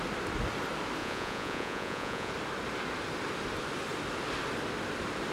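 Ocean surf breaking and churning over coastal rocks: a steady rush of foaming white water, with a brief low thump less than half a second in.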